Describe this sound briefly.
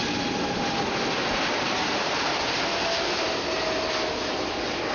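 Boeing 747-8's four GEnx jet engines at takeoff thrust, heard from beside the runway as the jumbo lifts off.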